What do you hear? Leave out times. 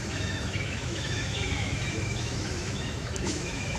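Steady background noise with small birds chirping faintly now and then, short high notes scattered through.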